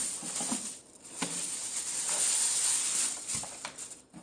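Clear plastic bag crinkling and rustling as a plastic mop bucket is lifted out of a cardboard box and pulled free of the wrapping, with a few light knocks. The rustling dies away near the end.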